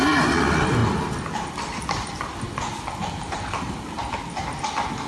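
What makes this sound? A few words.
horse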